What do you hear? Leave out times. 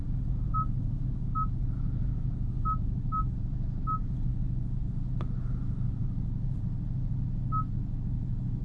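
Short single beeps, all at the same pitch, from the Genesis G70's infotainment and settings controls, about twenty at irregular intervals as settings are changed, with a few faint button clicks. Underneath runs the low steady hum of the idling 2.0-litre turbocharged four-cylinder engine.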